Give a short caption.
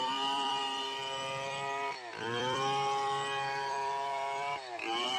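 Home-built two-stroke chainsaw copied from the Stihl 070, running at high revs while ripping a hardwood log lengthwise along the grain.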